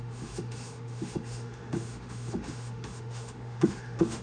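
Dry paintbrush with a little white acrylic paint on it, stroked quickly back and forth over a stained wooden board. The bristles scrape in short strokes, a few a second, growing louder near the end as more pressure goes on.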